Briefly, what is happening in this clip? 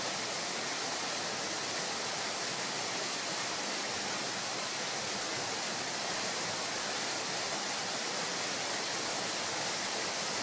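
Steady rushing noise of heavy rain and floodwater.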